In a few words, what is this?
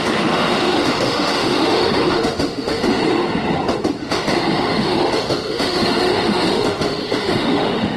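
train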